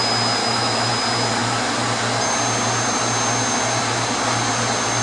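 High steady test tone from a McIntosh MC75's output transformer and 6550 tubes singing along with a stepped sine sweep at full 75-watt power. The tone jumps up in pitch twice, over a steady rushing noise.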